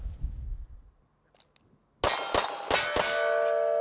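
Four sharp shots in quick succession, spread over about a second, from a pistol fired while the shooter leaves the shooting position. A metallic ringing tone follows and holds steady.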